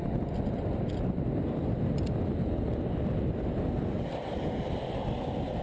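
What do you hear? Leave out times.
Loud wind buffeting the microphone of a camera on a moving rider, with road noise.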